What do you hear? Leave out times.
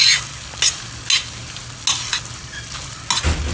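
Metal spoon stirring a thick, creamy corn and mushroom mixture in a stainless steel pan, with about six sharp, irregular clinks as the spoon hits the pan.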